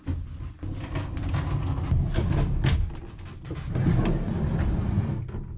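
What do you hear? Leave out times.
Kayak fishing gear being handled and loaded: a few separate knocks and clunks.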